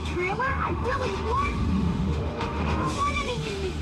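A boy's high-pitched, excited voice, rising and falling in pitch, over a steady low rumble.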